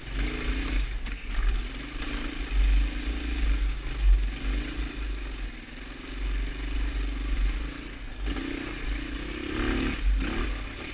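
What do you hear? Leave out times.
Honda XR200R's air-cooled single-cylinder four-stroke engine running on a trail ride, its note rising and falling with the throttle. A steady low rumble of wind and bumps on the microphone runs beneath it.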